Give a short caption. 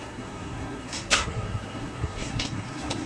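Small hand tools and a soldering iron working on the COF bond of a TV panel: faint scattered clicks and scrapes.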